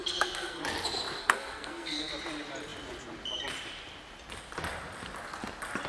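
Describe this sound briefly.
Table tennis balls clicking off tables and bats at irregular intervals, several hits ringing briefly, in a large echoing sports hall.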